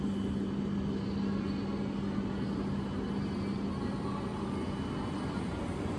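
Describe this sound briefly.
Shinkansen bullet train at a station platform.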